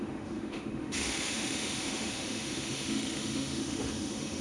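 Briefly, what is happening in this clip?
Mercedes-Benz Citaro city bus standing at idle with a steady engine hum.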